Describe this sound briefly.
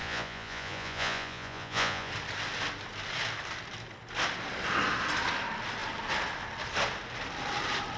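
Thin plastic bags rustling and crinkling as they are wrapped around a pair of feet, a dense irregular crackle.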